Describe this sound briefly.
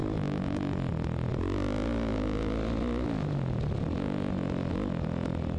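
KTM 450 SMR supermoto's single-cylinder four-stroke engine, heard loud from the rider's helmet. It is revving hard and rising and falling in pitch again and again as the rider accelerates, shifts and shuts off for corners.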